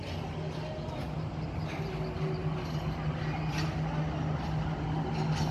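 Heavy vehicle engine, a bus or army truck, running with a steady low drone, with faint distant voices and two brief hisses.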